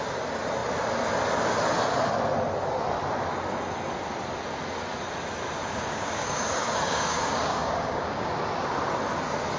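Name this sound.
train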